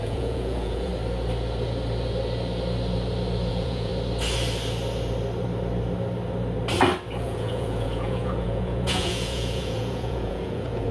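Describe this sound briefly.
Steady hum of a Long Island Rail Road M7 electric railcar, heard inside its small restroom, with a few sharp clicks and knocks.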